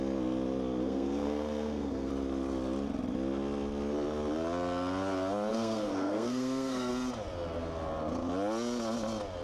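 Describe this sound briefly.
Beta 300RR single-cylinder two-stroke enduro engine revving under way, its pitch climbing and dropping over and over as the throttle is worked and gears are changed.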